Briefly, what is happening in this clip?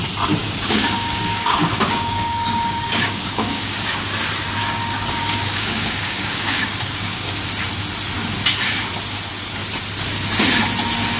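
Automatic odd-form component insertion machine running.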